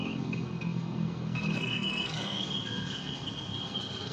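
Motor vehicles running on the street, a steady engine hum, with a thin steady high tone coming in about one and a half seconds in.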